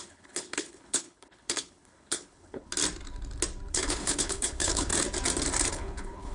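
Two plastic Beyblade spinning tops, Dragoon GT and Trypio, clashing in a plastic stadium: sharp clacks at irregular intervals, a few a second, then a fast rattling flurry of hits about four seconds in that lasts about two seconds.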